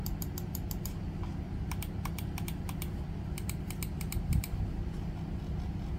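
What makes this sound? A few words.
computer mouse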